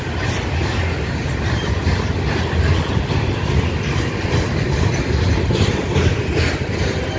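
Double-stack intermodal freight train's loaded well cars rolling past: a steady low rumble of steel wheels on rail, with a few faint clicks now and then.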